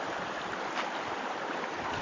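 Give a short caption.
Shallow mountain creek running over rocks and stones.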